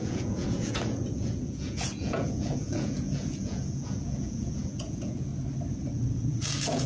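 Bench drill press motor running with a low steady hum, while the workpiece on its table is handled with a few sharp knocks: the loudest about two and a half seconds in, and a short clatter of knocks near the end.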